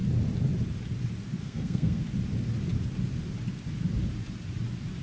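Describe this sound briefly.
Thunderstorm.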